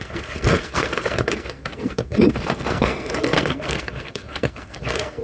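Dried palm-leaf strips crinkling and rustling as they are pulled and tucked into a woven chair cover, in irregular scratchy crackles, with one louder crackle about halfway through.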